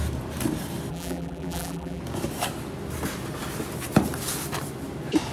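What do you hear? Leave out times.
Cardboard packaging being handled: a box slid out of its outer sleeve and its lid opened, with cardboard rubbing and scraping and a few sharp taps.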